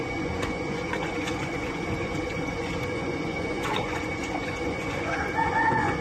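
Hands and a cloth sloshing and splashing in a bucket of water, with a few sharp clicks, over a steady hum. A short pitched sound rising and falling near the end is the loudest moment.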